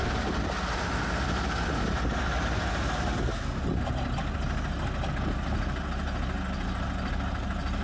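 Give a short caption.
Diesel engines of a small sand-laden Hoa Mai dump truck and a mini excavator running under load as the bogged-down truck is worked through loose sand.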